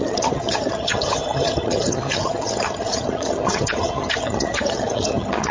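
A bare hand mixing oily mutton curry with rice: soft wet squelches and scattered small clicks at irregular intervals.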